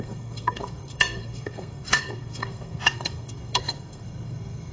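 A metal spoon clinks against a metal cooking pot as whole cumin seeds are scraped in from a plate. There are about ten quick taps, each with a short metallic ring, over the first four seconds, and then they stop.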